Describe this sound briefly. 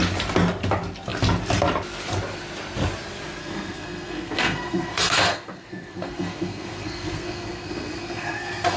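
Dishes and kitchenware clattering and knocking at a stainless-steel kitchen sink.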